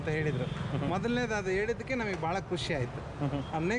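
Men talking in conversation over a steady low hum.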